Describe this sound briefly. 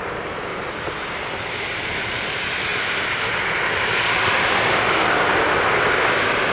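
Aircraft passing overhead.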